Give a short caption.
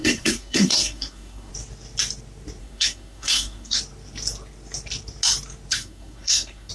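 Close-miked eating sounds: irregular soft mouth clicks, lip smacks and chewing as people eat buckwheat roti and chicken by hand.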